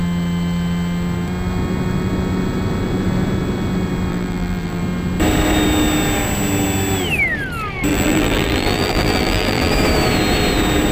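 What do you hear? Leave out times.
Onboard sound of an RC model plane's motor and propeller: a steady droning tone whose pitch shifts up and down with the throttle, with wind rushing over the camera.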